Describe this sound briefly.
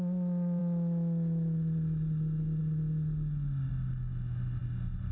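Vehicle engine running hard through track corners.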